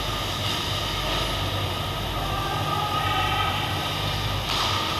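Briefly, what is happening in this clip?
Ice hockey game ambience in an indoor rink.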